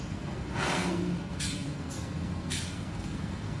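A steady low machine hum, with three brief hissing noises about a second apart.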